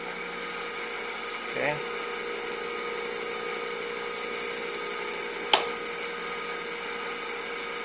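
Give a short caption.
Steady electrical hum with a buzzy row of overtones from a running homemade SCR/SIDAC pulse-charging circuit dumping into a battery.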